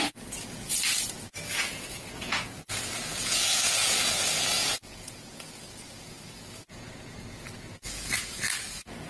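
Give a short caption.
Short cooking clips spliced together, with sharp clicks and crunches of food and utensils being handled.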